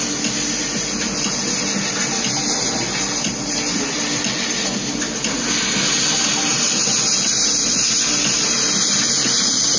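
Airbrush hissing steadily as thinned grey paint is sprayed on in a mottle, with a low steady hum underneath; the hiss grows a little louder about six and a half seconds in.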